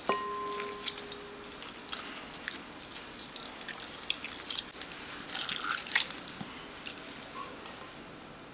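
Warm mozzarella curd being folded and squeezed by hand over a glass bowl: wet squelching and water dripping back into the bowl. Just after the start a light knock rings briefly, and the squelching thins out in the last couple of seconds.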